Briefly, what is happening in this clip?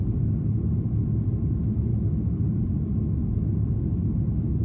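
Cabin noise of a Ryanair Boeing 737 climbing after takeoff: its jet engines at climb power and the rushing air make a steady low rumble heard from inside the cabin.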